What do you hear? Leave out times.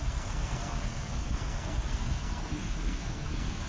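Wind buffeting the microphone: an uneven low rumble with a steady rushing hiss above it.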